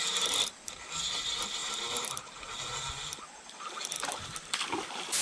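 Spinning fishing reel being cranked, its gears whirring in several short spells of retrieve. A short burst of loud hiss near the end.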